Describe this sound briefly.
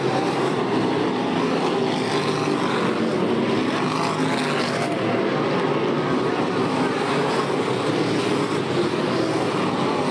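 A pack of IMCA Sportmod dirt-track race cars running laps, several V8 engines at once, their notes rising and falling as the cars go through the turns and down the straights.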